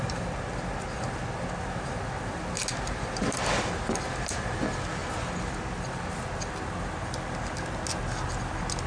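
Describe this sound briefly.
Piston rings on a motorcycle piston being worked off by hand, giving a few faint metallic clicks and a short scrape over quiet room tone.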